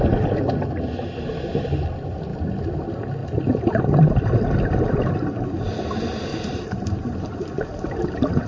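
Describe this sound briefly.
Scuba diver breathing through a regulator, recorded underwater.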